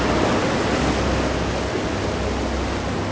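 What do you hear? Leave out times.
Rough sea surf, with waves breaking and washing continuously and wind buffeting the microphone.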